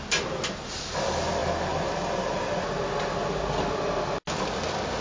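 Gas stockpot burner being lit: two sharp clicks, then the flame hissing steadily under the pot. There is a split-second gap near the end.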